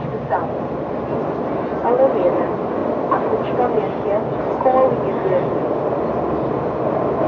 São Sebastião, Lisboa, Portugal - The Red Line (Lisbon Metro)
The Red Line (Lisbon Metro), from Airport to Sao Sebastião.
11 April 2022